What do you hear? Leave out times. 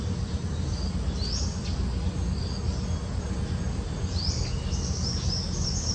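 Outdoor woodland ambience: insects chirring in a steady, high, pulsing trill, with short high chirps that sweep upward now and then, over a steady low rumble.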